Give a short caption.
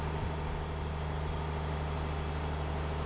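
Heavy truck's diesel engine running steadily at low speed.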